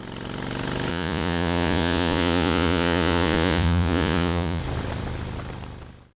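Motorcycle engine running, its pitch climbing slowly and shifting about three and a half seconds in. The sound fades up at the start and fades away near the end.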